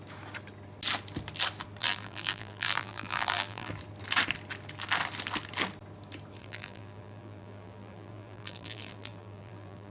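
A paper carton of cheese being opened and the foil wrapper around the block of cheese crinkling as it is peeled back: rustles and crinkles in quick bursts for about five seconds, then a few faint ones near the end.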